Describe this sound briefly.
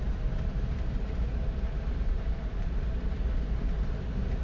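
A Ford's engine and road noise while driving at a steady speed, a constant rumble with a faint steady hum.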